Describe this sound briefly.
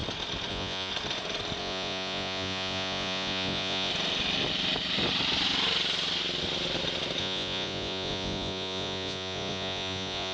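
A motor vehicle's engine running steadily at road speed, mixed with wind rushing over the microphone.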